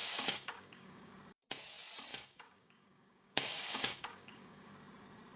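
Pneumatic cannon's valve firing three sharp blasts of compressed air, about two seconds apart, the middle one weaker. Each blast trails off into a faint hiss.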